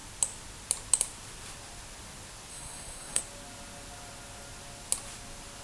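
About eight faint, scattered clicks of a computer mouse over near silence.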